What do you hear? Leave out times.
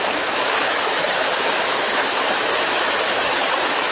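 Steady rushing of running water, like a nearby stream.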